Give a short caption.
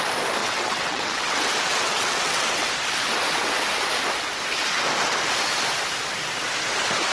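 Small waves washing up a sand beach and drawing back.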